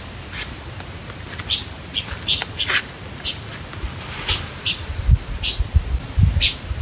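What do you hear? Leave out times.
Tropical forest-edge ambience: a steady high insect drone with scattered short bird chirps and clicks.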